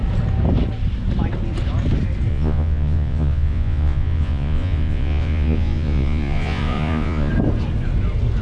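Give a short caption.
Steady low rumble of wind buffeting the microphone and tyres rolling on pavement, from a camera on a moving bicycle, with faint voices of passers-by over it.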